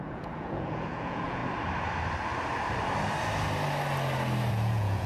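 A 2021 Mercedes-AMG C63 S's twin-turbo V8 exhaust as the car drives by, a loud, steady engine note that dips slightly in pitch near the end as it passes.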